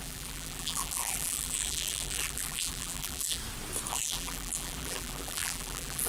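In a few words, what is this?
chewing food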